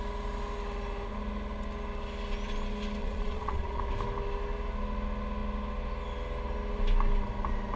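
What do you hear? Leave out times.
Takeuchi TB235 mini excavator heard from inside its cab: the diesel engine runs steadily with a constant hydraulic whine.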